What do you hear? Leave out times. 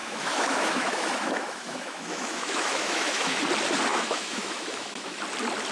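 Small waves washing onto a sandy beach.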